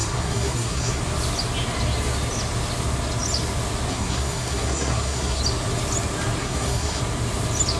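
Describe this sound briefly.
Diesel passenger train standing at the platform with its engine idling, a steady low rumble and hum. Short high bird chirps come and go over it.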